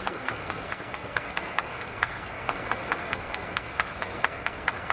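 Stadium crowd clapping: a steady hiss of applause with single sharp claps standing out over it.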